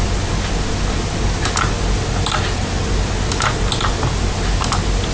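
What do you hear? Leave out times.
Irregular clicking of a computer mouse and keyboard, with a steady low hum underneath.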